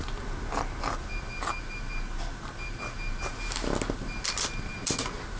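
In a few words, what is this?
clicking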